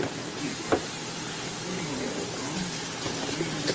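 Steady hiss with one sharp tap about a second in, from hands handling a cardboard snack box.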